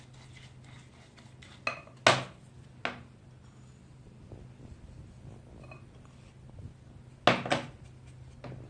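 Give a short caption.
A spoon stirring thick white glue mixed with iron powder in a glass bowl: faint scraping.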